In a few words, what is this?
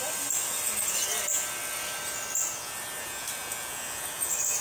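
outdoor ambience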